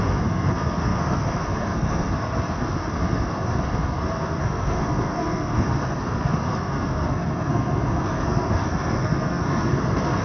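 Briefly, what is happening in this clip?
Steady motorcycle engine noise, a dense even running sound with no clear revs or breaks.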